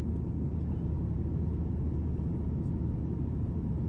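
Steady low rumble inside the cabin of a Boeing 737-900ER in flight: its CFM56-7B engines and the rush of air around the fuselage, heard from a window seat over the wing.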